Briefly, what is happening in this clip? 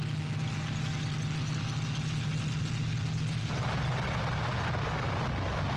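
Tank engines and tracks running, with a steady low drone under a rough, noisy rumble. The sound changes abruptly several times as the shots cut.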